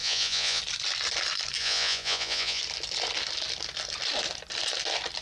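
Foil wrapper of a Pokémon Fusion Strike booster pack crinkling and tearing as it is handled and ripped open, an irregular rustle with a few sharper crackles.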